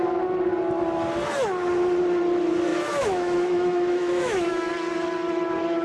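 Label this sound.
motorcycle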